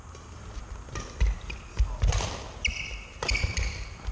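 Badminton rally: rackets striking the shuttlecock with sharp cracks, the loudest about one and a half seconds in, among footfalls thudding on the wooden hall floor. Short high squeaks of court shoes come in during the second half.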